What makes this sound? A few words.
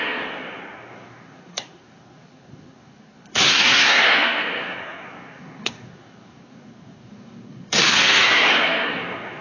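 rifle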